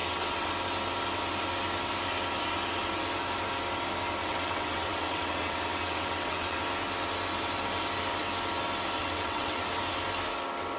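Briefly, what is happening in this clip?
Vapor blaster at work: the 3D-printed nozzle sprays water-and-abrasive slurry onto a metal part with a steady hiss, over the constant hum of the cabinet's pump.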